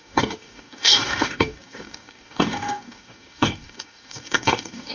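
Sharp knocks and clinks about once a second, with a louder clatter about a second in.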